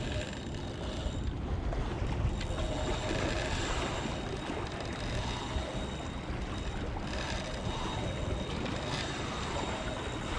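Water washing and sloshing against jetty rocks, with wind rumbling on the microphone; a steady noise with no distinct strikes.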